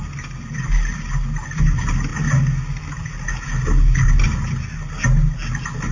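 Fishing boat on the river: an uneven low rumbling that swells and fades several times, with a few faint knocks.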